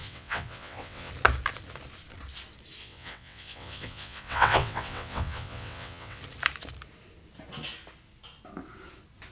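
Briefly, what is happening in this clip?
Reformed gym chalk being squeezed and crumbled in bare hands: irregular soft crunching and crackling.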